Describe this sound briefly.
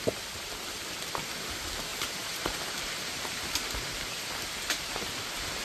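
Rain falling on forest leaves: a steady soft hiss with scattered single drops ticking now and then.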